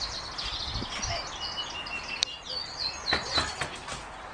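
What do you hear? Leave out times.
Small birds singing and chirping, with trills and warbles.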